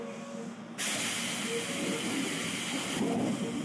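Compressed air hissing out of an Odakyu 1000-series train's pneumatic system, starting abruptly about half a second in and cutting off sharply about three seconds later, with a knock near the end. A short beep repeats about every second and a half.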